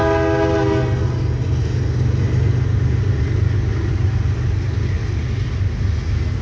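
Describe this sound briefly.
A Union Pacific SD70M diesel locomotive and its train running past at close range, a dense rumble and wheel-on-rail noise. After a cut.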